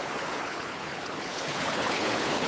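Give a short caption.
Small sea waves breaking on a sandy beach and washing up the shore.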